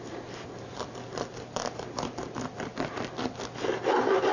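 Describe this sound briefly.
Bread knife sawing through the crust of a freshly baked whole wheat loaf: a run of fine crackling, rasping scratches.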